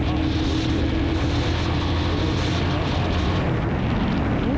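Spark SP200R-28 motorcycle's 198 cc four-stroke engine running under way at a steady engine speed, with a dense low rumble of wind and road. Near the end the engine pitch drops and climbs again before settling back to its steady note.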